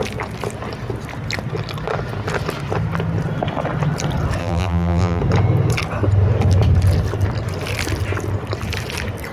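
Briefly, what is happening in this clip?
A person eating instant noodles by hand, with chewing and mouth sounds and many small clicks of fingers against a steel plate.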